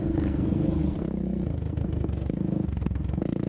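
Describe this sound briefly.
Single-cylinder four-stroke engine of a Yamaha Raptor 700R ATV with an aftermarket Monster exhaust, running steadily at trail speed.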